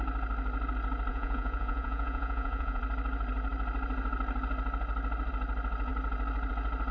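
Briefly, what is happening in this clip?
ATV engine idling steadily.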